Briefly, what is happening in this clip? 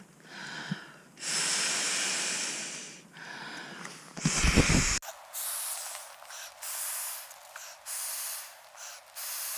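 Inflatable sleeping pad being blown up.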